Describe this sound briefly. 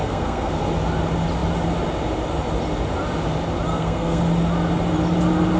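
Steady hiss of the fan motor inside a weather station's aspirated thermometer tube, drawing air up past the thermometer, mixed with a low drone of distant traffic and a few faint bird chirps.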